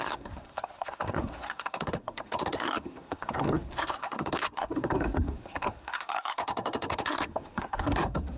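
Claw hammer striking a wood chock to knock a minibus seat's quick-release clamps back along the aluminium floor rails, in a string of sharp knocks. In the second half the metal seat frame rattles and clunks in the rails as it is shaken free and lifted out.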